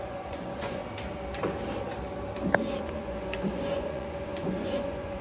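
Freeport SGS-1632AHD surface grinder running its automatic cycle: a steady hum with scattered clicks and ticks, one sharper click about halfway through.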